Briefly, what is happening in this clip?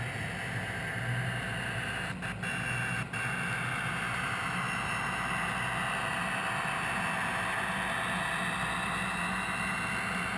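HO scale model freight train rolling past.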